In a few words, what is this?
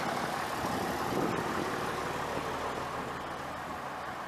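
vehicle engine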